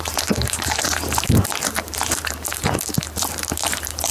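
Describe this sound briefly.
A goat biting and chewing ripe jackfruit flesh: steady close-up crunching and wet munching, with a handful of louder low thumps scattered through.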